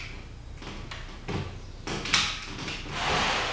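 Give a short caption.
Scattered knocks and clicks from someone moving through an empty room.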